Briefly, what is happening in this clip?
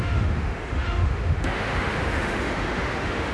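Wind buffeting the microphone over surf breaking on the beach, with a flock of birds calling in short, repeated chirps.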